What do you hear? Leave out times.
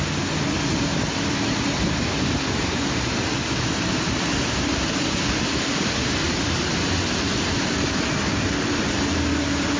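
Global M4 street sweeper running along a curb: a steady engine drone under the continuous hiss of its spinning gutter broom scrubbing dust and debris off the pavement.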